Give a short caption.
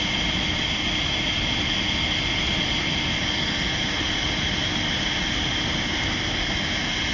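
Bonfire of cut pine branches and logs burning: a steady rush of flames with a hiss and occasional crackles and pops.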